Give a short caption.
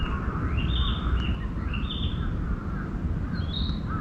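Birds calling in woodland.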